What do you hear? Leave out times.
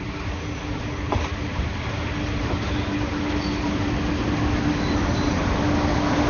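Two-car diesel railcar pulling into a station: its engine drone grows louder as the cars draw level and pass.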